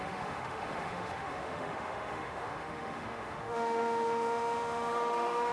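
Porsche race car heard from inside the car: wind and road noise with a quieter engine while it slows for a corner. About three and a half seconds in, the engine comes back on the throttle with a sudden, louder, steady note.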